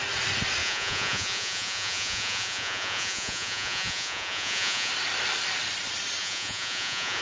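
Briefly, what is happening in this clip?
Angle grinder with a sanding disc on a backing pad grinding rust off the steel jaw of a bench vise: a steady, high hiss of abrasive on metal over the running motor. A few brief dips in loudness as the disc eases off the metal.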